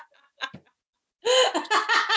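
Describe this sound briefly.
A woman laughing hard over a video call, in quick rhythmic bursts: three long fits with short pauses between them.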